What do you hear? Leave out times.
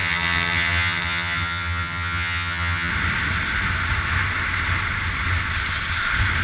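Strong wind buffeting the microphone.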